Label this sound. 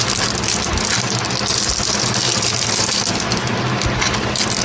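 plastic wrap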